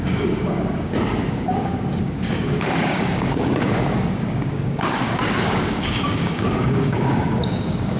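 Badminton rally: rackets striking the shuttlecock in sharp hits a second or two apart, with brief squeaks of shoes on the court floor, echoing in a large hall.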